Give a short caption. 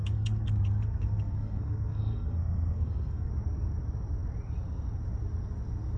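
Outdoor insect ambience: crickets trilling in one steady high note.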